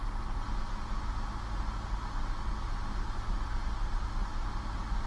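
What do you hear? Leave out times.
Light aircraft's piston engine and propeller droning steadily at cruise power, heard from inside the cockpit.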